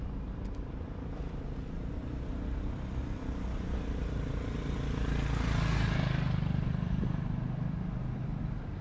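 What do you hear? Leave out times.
Road traffic on a wet city street: a steady wash of cars going by.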